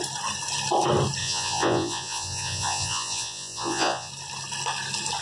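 Onion, ginger, garlic and tomato masala paste frying and bubbling in oil in a steel pot, a steady sizzle. A metal spoon clinks against the pot a few times as the paste is stirred.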